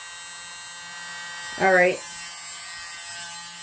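Small handheld electric mini blower running at a steady pitch, a motor hum with a thin high whine, held between passes over wet acrylic paint.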